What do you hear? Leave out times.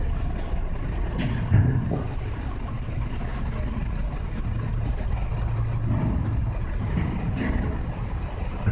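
Two cats in a standoff under a car, giving low growls and short yowls at each other over a steady low rumble.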